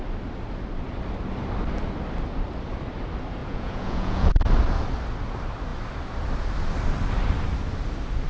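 Heavy ocean surf crashing and churning against a rocky headland, a loud steady rush with a low rumble, swelling to its loudest about four and a half seconds in as a big wave breaks. Wind buffets the microphone throughout.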